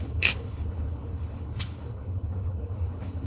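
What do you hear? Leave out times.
Small antler pressure flaker pressing flakes off the edge of a Flint Ridge flint biface: sharp clicks and snaps of stone in scattered clusters, with gaps between them, over a steady low hum.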